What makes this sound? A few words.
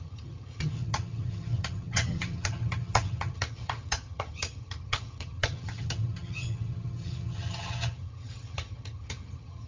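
hand patting dough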